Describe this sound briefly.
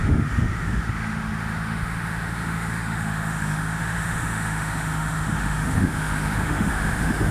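John Deere 6120M tractor's four-cylinder diesel engine running steadily under load, pulling a reversible plough through the soil.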